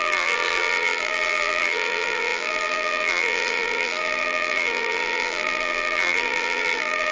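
German two-tone fire engine siren (Martinshorn), heard from inside a fire vehicle, alternating steadily between a high and a low tone about every three quarters of a second. A second siren sounds at the same time, out of step with the first.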